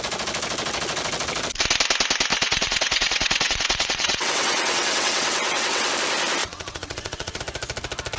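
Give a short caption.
Fully automatic gunfire from one gun after another, including a roof-mounted machine gun and AK-pattern rifles: long, rapid strings of shots.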